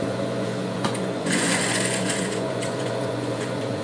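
Domestic straight-stitch sewing machine running steadily, stitching a small patch onto knit fabric all the way around, with a brief click about a second in.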